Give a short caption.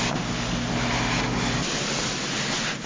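Terry-cloth towel rubbing over wet hair: a rustling, hiss-like scrubbing that swells and eases with each pass of the hands.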